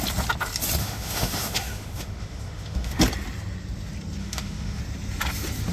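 Scattered clicks and knocks of things being shifted behind a pickup's tipped-forward seat, with one sharper knock about halfway through, over a steady low vehicle hum.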